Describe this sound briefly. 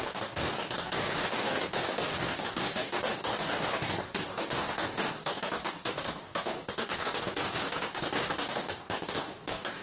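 A 500-round firecracker string going off in a rapid, continuous crackle of bangs.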